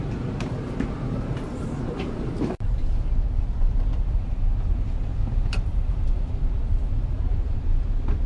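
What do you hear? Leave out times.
Steady low rumble of an Airbus A380's interior ambient noise, with a few light clicks.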